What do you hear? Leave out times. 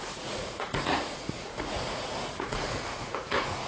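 Rolling pin rolling out yeast dough on a baking mat: faint rolling with a few soft knocks.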